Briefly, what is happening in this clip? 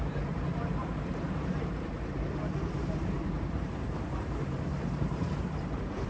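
Fishing boat's engine running steadily under way, a constant low drone, with water rushing along the hull and wind on the microphone.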